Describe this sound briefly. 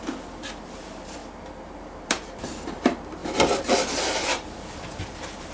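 Thin fibreboard panel being slid and pressed into a wooden box by hand: board scraping and rubbing against the wooden sides, with scattered light knocks of board on wood.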